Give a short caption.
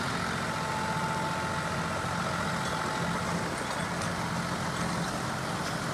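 John Deere 5310 tractor's three-cylinder diesel engine running steadily as it pulls an eight-foot rotavator, whose blades are churning the soil.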